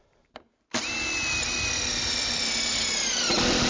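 Cordless DeWalt drill-driver driving a screw through a metal rafter hanger into a pergola box beam. It starts about a second in with a steady motor whine, and the pitch sags a little near the end as the screw draws tight.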